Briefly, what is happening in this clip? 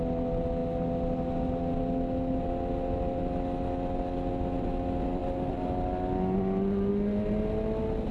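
BMW S1000RR's inline-four engine and exhaust running at steady cruising revs, heard from the rider's seat over a dense wind rumble.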